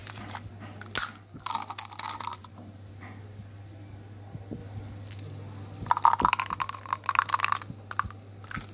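Small sugar-coated chocolate gems clicking and rattling against a small plastic candy bottle and in the hand as they are tipped out and dropped back in, with the densest clatter about five and a half to seven and a half seconds in. A steady low hum runs underneath.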